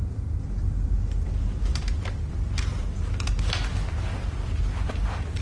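Tense room tone: a steady low hum with faint scattered clicks and rustles of small movements. These begin about one and a half seconds in, and the sharpest comes about three and a half seconds in.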